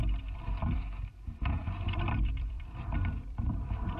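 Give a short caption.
Muffled rumbling and buffeting on the microphone of a GoPro hanging in a kite-suspended camera cradle, with scattered knocks as the cradle swings.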